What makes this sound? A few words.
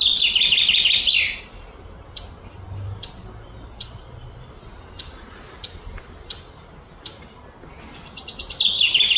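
bird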